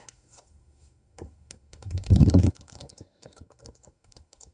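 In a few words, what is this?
flipbook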